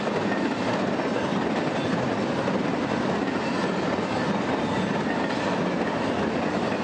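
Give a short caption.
Intermodal freight cars rolling past at track side: a steady rumble and clatter of steel wheels on the rails.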